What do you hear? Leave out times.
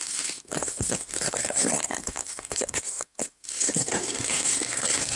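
Phone microphone handling noise.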